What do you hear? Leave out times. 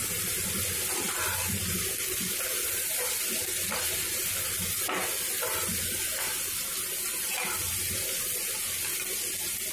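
Garlic chicken pieces and onions sizzling in oil in a non-stick frying pan over a medium gas flame, a steady hiss, while a metal spatula stirs them and now and then scrapes or taps against the pan.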